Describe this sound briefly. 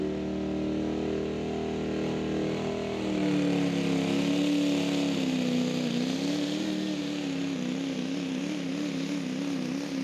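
Diesel pulling pickups running hard.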